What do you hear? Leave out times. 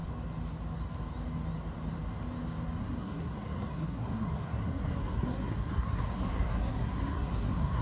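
Two diesel locomotives hauling a freight train run slowly past, their engines growing steadily louder as they come close.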